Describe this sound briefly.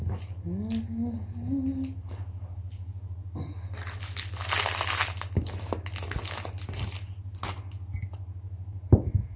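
Household items being handled, with crinkling and clicking, over a steady low hum.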